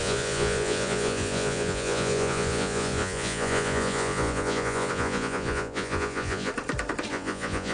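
Hydraulic press pump motor running with a steady hum while the ram slowly squeezes a metal candy tin. From about five and a half seconds in, a fast, even run of clicks joins the hum.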